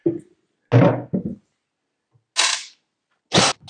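Knocks and clunks as a cordless drill-driver is picked up and handled, followed near the end by short, sharp bursts of the drill-driver run against the dash panel's screws.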